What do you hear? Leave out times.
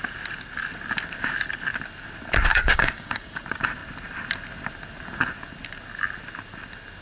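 Muffled handling noise on a body-worn camera.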